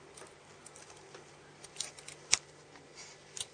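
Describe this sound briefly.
Young ferret's claws clicking and scrabbling on a wooden surface as it scampers about: irregular taps and scuffs.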